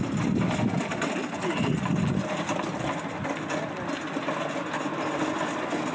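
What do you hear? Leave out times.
Wooden hand wagon on rubber wheels rolling over rough asphalt behind a walking dog, with a steady rattling rumble.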